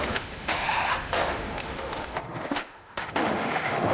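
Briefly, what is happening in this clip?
Skateboard wheels rolling on concrete, broken by several sharp clacks of the board popping and landing.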